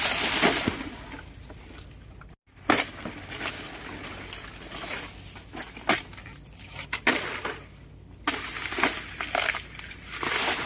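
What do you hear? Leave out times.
Dry banana leaves rustling and crackling as a bunch of bananas is cut and pulled down from the plant.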